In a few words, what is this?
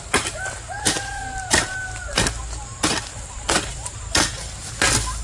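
chopping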